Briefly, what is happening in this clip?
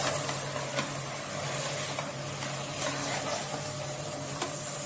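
Raw chicken pieces sizzling in hot oil and cooked masala in a pressure cooker pot as a spatula stirs them, with a few sharp knocks and scrapes of the spatula against the pot, over a steady low hum.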